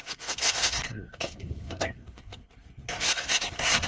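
Long-handled steel scraper blade scraped across a concrete driveway, lifting matted grass and weeds, in a run of short rasping strokes with a quieter stretch around the middle.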